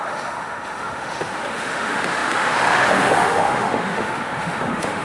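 A car driving past on the bridge roadway: tyre and road noise that swells to a peak about halfway through, then fades.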